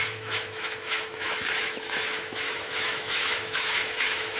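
A hand stirring and rubbing dry semolina, flour and sugar together in a mixing bowl: a rhythmic, grainy rustle of about two to three strokes a second.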